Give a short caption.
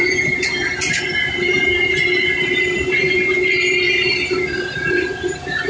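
Combine harvester running, heard from inside its cab: a steady drone with high squealing tones that shift in pitch, and scattered clicks and rattles.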